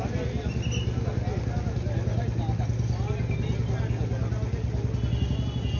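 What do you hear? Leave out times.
A steady low motor hum with fast, even pulsing, under people's voices talking.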